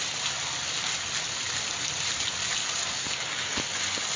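Steady splashing and rushing of garden water fountains into a pond, with a couple of faint knocks near the end.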